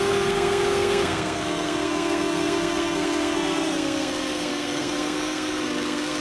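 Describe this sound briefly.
DJI Phantom 2 quadcopter's four electric motors and propellers buzzing, heard close up from the camera on the drone. The pitch climbs slightly.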